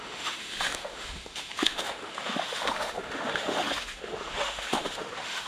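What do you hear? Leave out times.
Boots splashing and sloshing through ankle-deep floodwater, step after step.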